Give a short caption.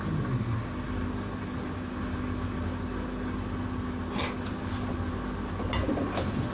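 Hotpoint Ultima WT960G washing machine drum turning, with a steady motor hum and a few sharp knocks.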